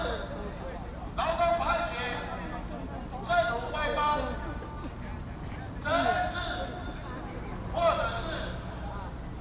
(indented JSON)
{
  "title": "Control Yuan, Taipei - labor protests",
  "date": "2012-05-01 15:20:00",
  "description": "labor protests, Sony PCM D50 + Soundman OKM II",
  "latitude": "25.05",
  "longitude": "121.52",
  "altitude": "15",
  "timezone": "Asia/Taipei"
}